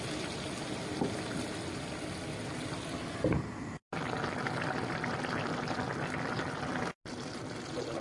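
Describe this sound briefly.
Meat and vegetable stew simmering in a wide pan on a gas hob, a steady bubbling hiss.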